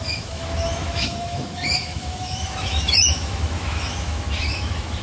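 Sydney Millennium (M-set) electric train pulling away, with a low rumble and a faint steady whine that fades out. Birds chirp several times over it, the loudest about three seconds in.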